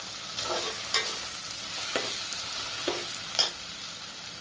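Chicken and vegetables sizzling in a steel pot as a metal spatula stirs them; the spatula knocks and scrapes against the pot four times.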